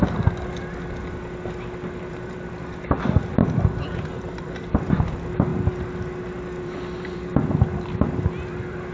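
Distant fireworks going off: sharp bangs in clusters of one to three about every two seconds, each trailing off in a short echo, over a steady faint hum.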